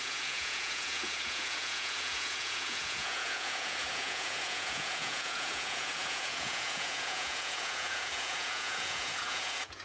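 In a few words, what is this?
frying food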